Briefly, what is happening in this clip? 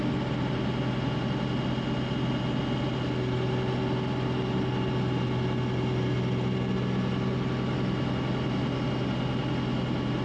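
Mecalac 8MCR excavator's engine running steadily, heard from inside the cab.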